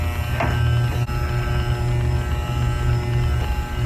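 Electric hair clipper with a comb guard running with a faint, steady low hum while trimming hair, with a couple of brief faint swishes.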